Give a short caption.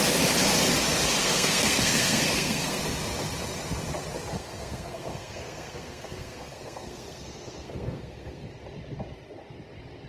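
Class 37 diesel locomotive, with its English Electric V12 engine running, passes hauling a 4-VEP electric unit.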